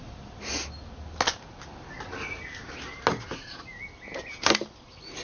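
Handling sounds while working on a balsa model: a few sharp clicks and taps and two soft swishing rustles, with faint bird chirps in the background.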